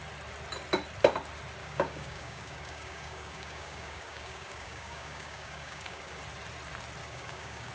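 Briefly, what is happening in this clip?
A spoon clinking and scraping against a frying pan while sautéed crab paste is stirred.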